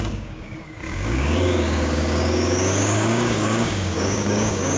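Lifted off-road SUV's engine revving as it drives through mud. The engine dips briefly about a second in, then picks up again, with a thin whine that climbs steeply in pitch over the next two seconds and then holds high.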